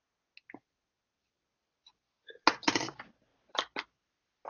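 A small package being handled and prised open by hand: a short crackling burst about three seconds in, then a few scattered light clicks.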